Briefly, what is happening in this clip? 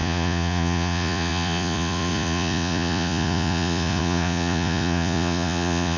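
Bobcat MT-55 mini track loader's engine running at a steady speed as the machine is driven on its tracks.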